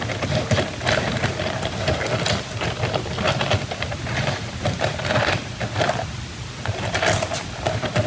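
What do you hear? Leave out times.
Small stones and crystals clicking and knocking against each other and the table as they are handled and set down, in an irregular run of light clicks.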